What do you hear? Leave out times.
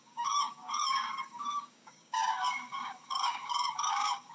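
Cranes calling.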